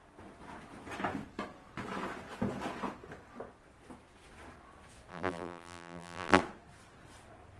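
A string of knocks, bumps and rustles as household items are handled and set down on a kitchen shelf, the loudest a single sharp knock about six and a half seconds in.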